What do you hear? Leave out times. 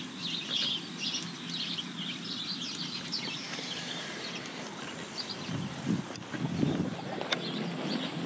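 Outdoor garden ambience.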